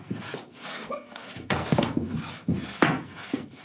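Rhythmic scraping and rubbing strokes, about two a second, from actors working with a bucket and soil on an earth-covered stage.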